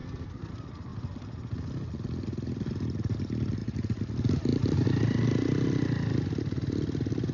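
Honda Wave 110i's single-cylinder four-stroke engine, big-bored with a 56 mm piston, running on the move and getting louder about halfway through as it accelerates.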